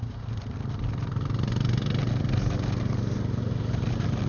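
Two dirt bikes' engines running as the bikes race across a frozen lake. The sound grows louder over the first couple of seconds and then holds steady.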